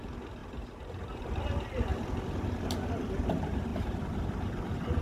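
Engine idling, a low steady rumble, with one sharp metallic click about three seconds in.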